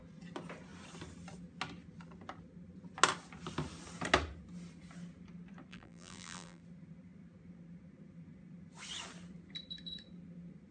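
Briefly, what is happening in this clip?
Handling noises of front-loading Miele washing machines being set up: towels rustling into the drum, a series of knocks and clicks from the door and detergent drawer.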